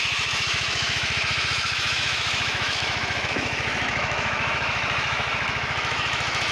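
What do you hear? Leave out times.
Yamaha Mio 125 (Mio M3) scooter's single-cylinder four-stroke engine idling steadily. It runs smooth on a newly fitted cam chain tensioner, with no cam chain rattle.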